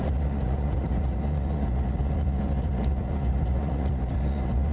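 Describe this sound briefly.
Steady drone of a car driving at highway speed, heard from inside the cabin: engine hum and tyre noise, with an even level and no changes.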